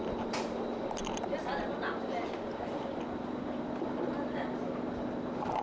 MRT Expo stn, Singapore
On the train to Changi Airpot, MRT